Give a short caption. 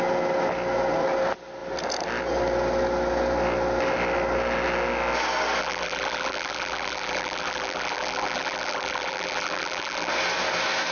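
Haas CNC mill machining a part under flood coolant: a steady whine with the hiss and spatter of coolant spray.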